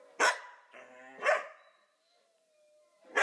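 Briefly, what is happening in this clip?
Wolf howls, several voices held and overlapping, with a dog barking over them in repeated bursts, often several quick barks in a row. The barks are the loudest sounds.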